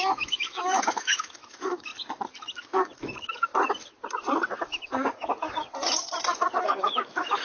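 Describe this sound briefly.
A flock of chickens clucking as they feed on grain, with many short calls overlapping one another.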